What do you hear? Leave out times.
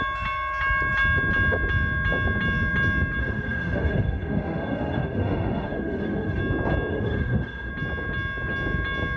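A railroad crossing warning bell starts up and rings steadily and rapidly as the crossing activates. Underneath it is the rumble and rushing noise of an approaching train.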